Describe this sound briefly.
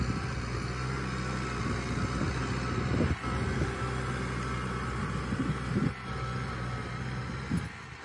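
Kubota M-series tractor's diesel engine running under load while it pulls a disc plough through the soil.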